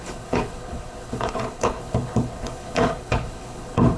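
A deck of tarot cards being shuffled and handled by hand: irregular soft clicks and taps of the cards, with a sharper snap near the end.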